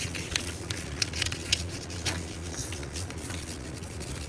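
Handwriting on paper: a run of short, irregular scratchy strokes, over a faint steady low hum.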